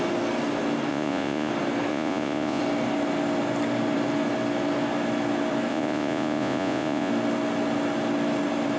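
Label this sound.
hum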